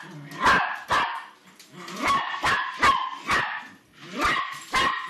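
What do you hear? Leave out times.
Small dog barking repeatedly at a remote-control toy car, about ten short barks in uneven bursts.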